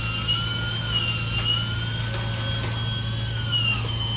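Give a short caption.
RC hydraulic excavator's track drive motors whining as it drives, the pitch wavering as the sticks are worked, over a steady low hum.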